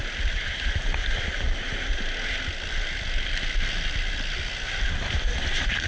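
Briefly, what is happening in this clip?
Norco Bigfoot fat bike rolling along a packed snow trail, heard from a handlebar-mounted camera: a steady hiss of the wide tyres on snow over a low, uneven rumble of bumps and wind on the microphone, with occasional short clicks and rattles from the bike.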